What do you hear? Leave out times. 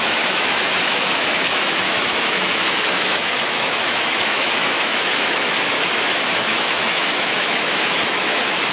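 Small waterfall pouring through a narrow sandstone slot and splashing into a pool close by: a loud, steady rush of falling water.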